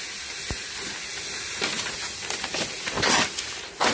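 Handling noise: steady hiss with a short rustle about three seconds in and a sharper rasp just after four seconds, as a knife and a sheet of paper are picked up from a stone table.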